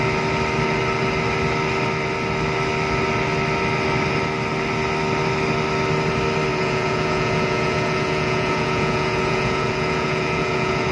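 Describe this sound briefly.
Yamaha 200 hp two-stroke V6 outboard motor running flat out, holding an even, unchanging pitch throughout.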